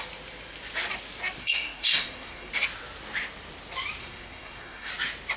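Birds calling with short chirps and squawks at irregular intervals, the two loudest a little before and after two seconds in.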